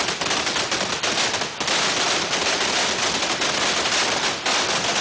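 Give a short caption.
Vedikkettu firecrackers exploding in a dense, unbroken barrage, bang after bang running together.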